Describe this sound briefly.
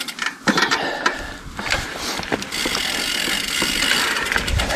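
Mountain bike rolling on a dirt trail.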